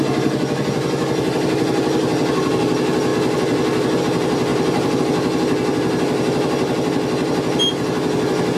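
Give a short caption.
Auxiliary machinery of a class 451 electric multiple unit running steadily in the cab, a constant hum with a fixed pitch.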